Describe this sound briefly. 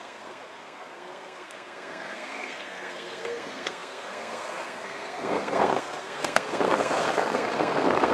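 Motorcycle engine running as it rides.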